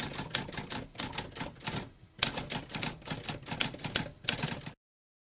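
Typewriter typing: a quick run of keystrokes, several a second, with a short pause about halfway through that ends on a hard strike. The typing stops abruptly about four and a half seconds in.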